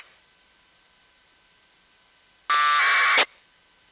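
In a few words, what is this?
APRS packet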